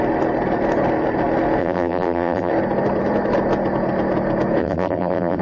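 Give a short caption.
Yamaha RS100T's 100cc single-cylinder two-stroke engine running steadily as the motorcycle is ridden.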